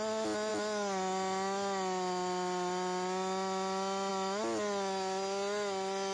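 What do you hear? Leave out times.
Ported Echo CS-4910 two-stroke chainsaw with a 20-inch bar and 8-pin rim sprocket cutting through a large oak round at full throttle.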